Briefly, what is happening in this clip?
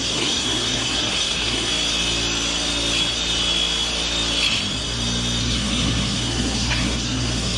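Bench grinder running with a green silicon-carbide wheel, a carbide-tipped stump-grinder tooth held against it and ground with a steady hiss over the motor hum.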